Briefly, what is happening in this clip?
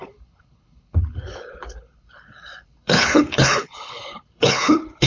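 A man coughing hard after a bong hit: six loud, harsh coughs in pairs, the smoke catching in his throat.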